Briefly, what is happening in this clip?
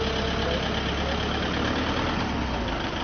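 Toyota Hilux D-4D turbodiesel police pickup engine running close by.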